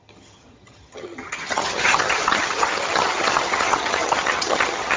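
An audience of schoolchildren and adults applauding, the clapping breaking out about a second in and quickly filling out into steady applause.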